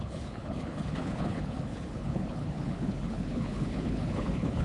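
Heavy container truck's engine running as the truck crawls through deep mud and standing water, a steady rumble mixed with churning mud and water noise, swelling slightly near the end.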